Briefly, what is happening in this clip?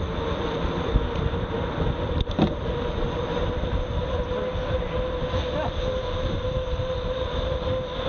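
Wind rushing over the microphone of a camera on a moving mountain-bike tandem, with a steady rolling hum that drifts slightly up and down in pitch.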